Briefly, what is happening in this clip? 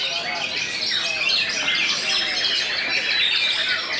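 White-rumped shama singing: a long, unbroken run of varied whistles, chirps and chattering phrases. Other birds sing over it at the same time, making a dense chorus.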